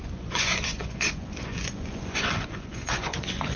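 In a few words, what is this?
scissors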